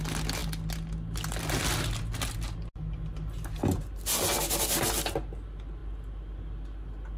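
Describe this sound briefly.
Crinkling and rustling of paper or plastic wrapping being handled, in two stretches.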